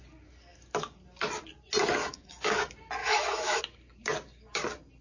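Spoon stirring thick ground-beef tomato sauce in a coated skillet, scraping and knocking against the pan in a string of short strokes, with one longer scrape about three seconds in.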